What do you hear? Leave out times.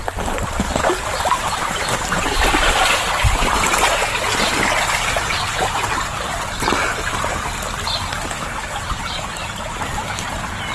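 Shallow, stony stream trickling and burbling over rocks.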